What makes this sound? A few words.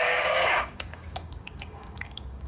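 water pump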